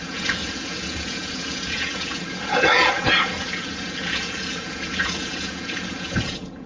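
Kitchen tap running water into a sink in a steady rush, with a brief louder moment about two and a half seconds in, then turned off abruptly near the end.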